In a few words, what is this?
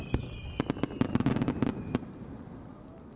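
fireworks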